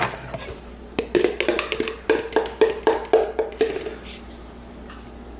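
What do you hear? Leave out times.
Cutlery and dishes being handled on a kitchen counter: a quick run of clinks and taps, metal on crockery, several ringing briefly.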